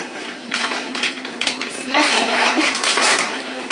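Plastic packaging crinkling and rustling as it is handled, with scattered light clicks. The crinkling is thickest between about two and three and a half seconds in.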